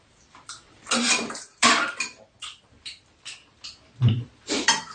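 Spoons and chopsticks clinking and scraping against bowls during a meal, in a few short separate bursts, with eating sounds.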